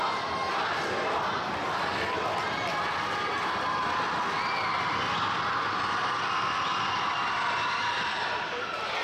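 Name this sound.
crowd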